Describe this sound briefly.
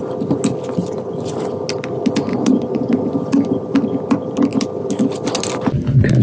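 Quick, light clicks and taps of small plastic parts being handled and worked with a screwdriver as a toy mist generator's plastic water tank is taken apart, over a faint steady hum.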